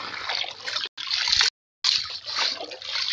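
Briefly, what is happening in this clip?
Pond water sloshing and trickling as a scoop net is drawn through floating azolla and lifted, water draining back out of the mesh, in uneven spells broken by a few abrupt silences.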